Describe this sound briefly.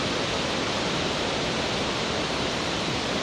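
Large waterfall.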